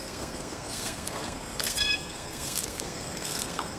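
Insects chirping steadily in a high, pulsing trill of about four beats a second, with footsteps and rustling through garden plants. A short bird call sounds about two seconds in.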